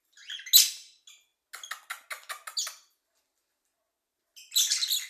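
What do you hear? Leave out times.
Small pet parrots chirping.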